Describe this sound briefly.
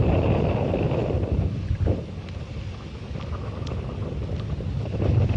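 Wind buffeting the microphone on a boat at sea, with a low rumble underneath.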